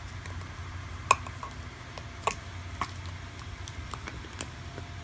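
Scattered light clicks and taps of a small plastic cup-shaped cat toy as a Bengal cat bites it and paws it on carpet, irregular, the sharpest about a second in. A low steady rumble runs underneath.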